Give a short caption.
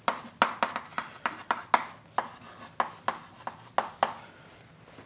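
Chalk writing on a blackboard: a string of sharp, irregular taps and short scratches as letters are drawn.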